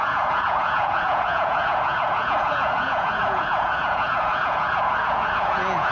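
Police car siren sounding continuously in a fast, repeating yelp, several quick pitch sweeps a second.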